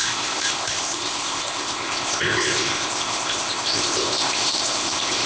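Ground onion paste sizzling and crackling in hot oil in a steel pan, with a spoon knocking twice against the pan in the first second.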